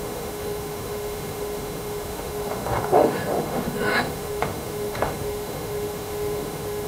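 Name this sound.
stepper motor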